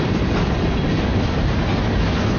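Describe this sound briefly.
Freight train's covered hoppers and tank cars rolling past on the track: a steady heavy rumble with scattered clicks of wheels on the rails.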